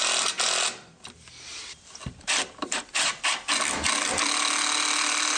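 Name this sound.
power tool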